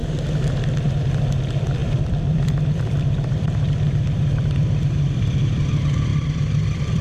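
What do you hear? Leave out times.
Rewaco trike's engine running steadily as it is ridden along a wet road, with wind and rain noise on the handlebar-mounted camera's microphone.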